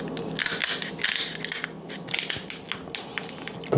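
Cooked crab shell cracking and crunching as seafood scissors cut into it: a quick run of sharp cracks in clusters, starting about half a second in and lasting about three seconds.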